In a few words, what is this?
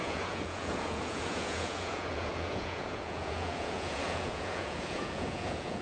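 jet airliner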